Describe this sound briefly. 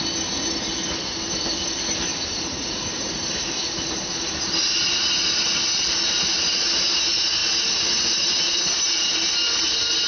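Electric multiple-unit passenger train rolling slowly over the station tracks, its wheels squealing on the rails in a high squeal of several steady tones over a low steady hum.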